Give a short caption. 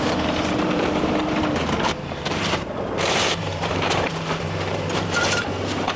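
Caterpillar hydraulic excavator demolishing a small stucco house: its diesel engine runs throughout under continuous crunching, cracking and clattering of breaking wood, roofing and stucco.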